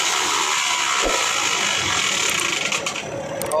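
A steady rushing hiss inside a truck cab starts suddenly and fades after about three seconds, with a single click about a second in.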